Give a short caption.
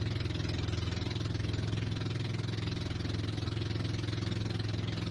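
Outrigger boat's inboard engine running steadily under way, with water hissing along the hull.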